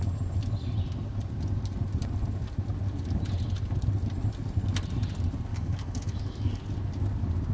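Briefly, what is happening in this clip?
Fire of glowing coals burning in the barrel smoker's firebox during its seasoning burn-in, giving off irregular small crackles and pops over a low steady hum.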